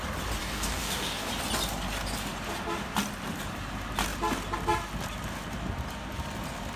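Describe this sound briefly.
Road traffic: bus and motorcycle engines running steadily.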